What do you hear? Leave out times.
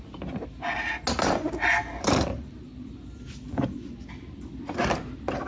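Metal graphics-card parts (heatsink, shroud pieces and backplate) being handled and set down on a plastic tabletop: scattered clinks, clatters and knocks, a few of them loud.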